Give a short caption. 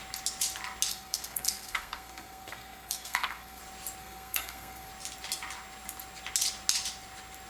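Kong Wobbler treat toy being knocked and tipped about by a dog, its hard plastic shell wobbling with treats rattling inside.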